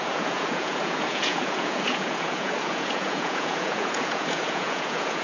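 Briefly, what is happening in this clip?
Mountain stream rushing steadily.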